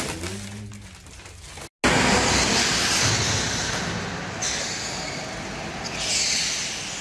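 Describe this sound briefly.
A long breath blown into a long, thin plastic bag, with air rushing and plastic rustling. After a cut, go-karts run around an indoor track; this is louder, with engine and tyre noise rising and falling as karts pass.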